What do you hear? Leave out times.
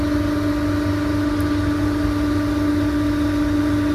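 A motor running steadily with a constant hum that holds one pitch, over a low rumble.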